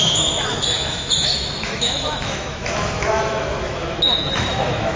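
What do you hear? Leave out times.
Indoor basketball game in an echoing sports hall: the ball bouncing on a wooden court amid players' feet, short high shoe squeaks, and players calling and shouting.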